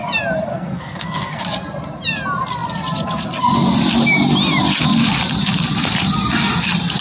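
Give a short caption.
Tiny kittens mewing over and over: many short, thin, high-pitched mews.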